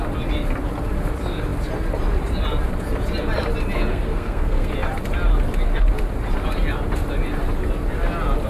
Zhongshan Dist., Taipei City - In the underground mall
Underground shopping street, From the station to department stores, Binaural recordings, Sony PCM D50 + Soundman OKM II ( SoundMap20131031- 10)